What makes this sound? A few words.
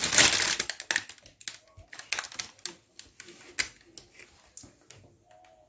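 handling noise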